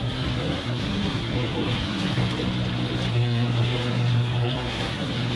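A raft's boat motor running steadily at an even speed, with wind buffeting the microphone.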